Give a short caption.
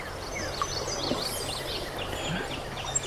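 Birds singing in repeated chirping phrases over the steady rush of a shallow river.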